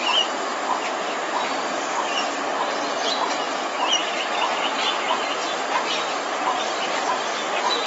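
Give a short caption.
Birds calling.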